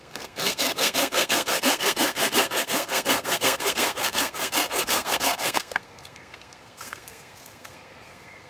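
Bahco Laplander folding saw cutting through a green branch stub with fast, even back-and-forth strokes, about five or six a second, stopping abruptly about five and a half seconds in.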